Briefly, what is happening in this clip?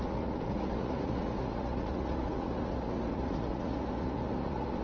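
Steady road and engine noise of a car cruising on an expressway, heard from inside the cabin, with a low rumble and a faint steady hum.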